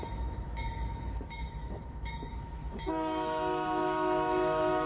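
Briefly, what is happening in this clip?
Train horn sounding at a railroad crossing.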